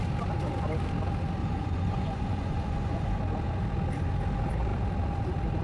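Steady low outdoor rumble with a faint steady hum above it, and one sharp click right at the start.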